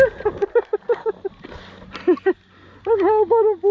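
A person's voice talking in short, quick bursts; no machine or trail sound stands out.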